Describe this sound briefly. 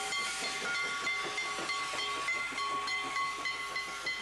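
Steam locomotive whistles blowing in long, steady blasts over the hiss of escaping steam.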